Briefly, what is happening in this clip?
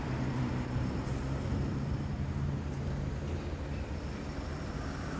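Street traffic with a motor vehicle engine running steadily nearby.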